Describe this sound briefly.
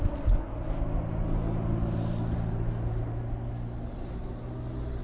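A vehicle engine running at a steady pitch, with a few light clicks.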